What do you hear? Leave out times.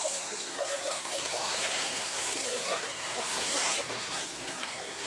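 Indistinct voices talking over each other, with the noise of 1/8-scale electric off-road RC buggies running on a dirt track.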